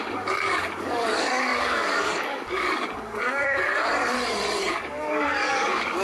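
Two male lions roaring together, one long call after another, the pitch swinging up and down.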